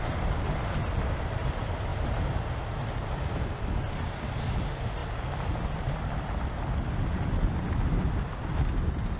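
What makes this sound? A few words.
truck engine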